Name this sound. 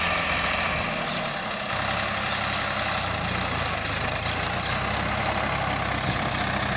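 tractor engine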